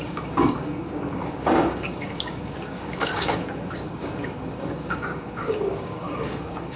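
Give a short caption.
Thin stream of water from a kitchen tap running over raw chicken in a stainless steel sink as the pieces are rinsed and rubbed by hand, with a few sudden louder splashes as the meat is handled.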